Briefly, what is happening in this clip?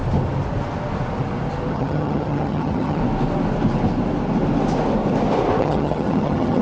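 Tram running on its rails, heard from inside the car.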